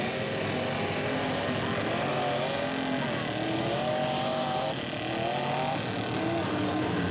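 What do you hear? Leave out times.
Lifted pickup mud truck's engine revving up and down as its big mud tyres churn through a deep mud bog, with voices over it.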